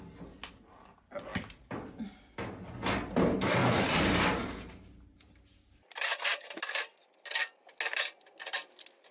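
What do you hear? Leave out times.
Cordless drill-driver backing screws out of a dryer's sheet-metal back panel, with metal clatter.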